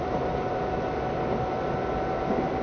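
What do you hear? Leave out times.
Nankai 30000 series electric train running at speed, heard from the cab: a traction-motor whine rises slowly in pitch as the train accelerates.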